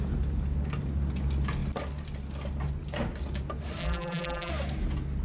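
Spruce limbs and stems cracking and snapping as a forestry machine's boom-mounted felling head works them, over the steady hum of the machine's engine heard from inside the cab. A brief hiss comes about four seconds in.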